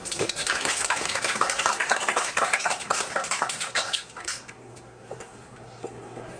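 A small group applauding, a dense patter of claps that thins out and stops about four and a half seconds in, over a steady low room hum.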